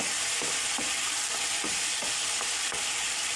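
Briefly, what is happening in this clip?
Marinated chicken sizzling in sauce in a nonstick frying pan, with a wooden spatula scraping and clicking against the pan as it is stirred.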